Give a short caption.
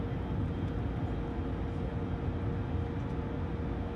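Cabin noise of an Airbus A220-100 on the ground, its Pratt & Whitney PW1500G geared turbofans running at low taxi thrust: a steady rumble with a steady engine whine.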